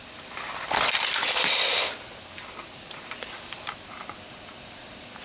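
Metal tongs setting a sauce-coated fried chicken drumstick onto a wooden board: a knock about a second in, then about a second of sticky rustling, followed by faint small clicks.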